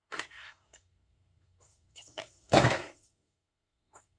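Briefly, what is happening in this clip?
Clear plastic blister-pack packaging crackling and clicking in irregular bursts as an HO scale model well car is worked out of its tray by hand.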